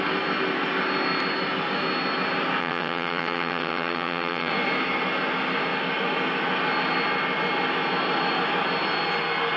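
O scale model train running steadily on its track, a continuous whirring of wheels and motor with a faint high whine laid over it.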